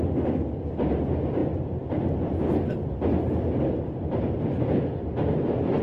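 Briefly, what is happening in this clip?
JR East E353-series limited express heard from inside a passenger car while running at speed.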